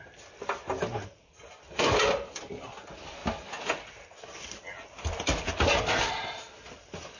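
Suburban RV water heater scraping and knocking against its compartment as it is pulled out, with two louder clunks, about two and five and a half seconds in.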